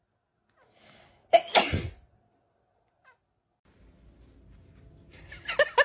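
A cat sneezing twice in quick succession, short sharp bursts about a second in.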